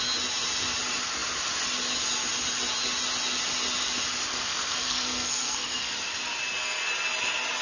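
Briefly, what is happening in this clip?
Angle grinder with an abrasive cut-off disc cutting a knife blank out of steel plate.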